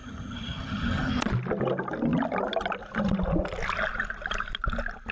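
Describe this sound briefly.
A camera plunges into a river pool.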